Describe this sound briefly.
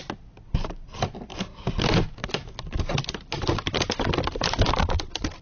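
Stiff clear plastic packaging crackling and clicking as it is cut and handled right at a clip-on microphone: an irregular run of sharp clicks and short crinkling bursts.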